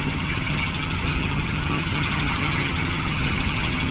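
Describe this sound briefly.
Four-cylinder Cummins ISBe diesel of an Agrale MT12.0 LE midibus under way.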